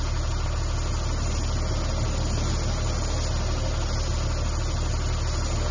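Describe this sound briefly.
Automatic gantry bus washing machine running, its top brush turning as it travels along the rails.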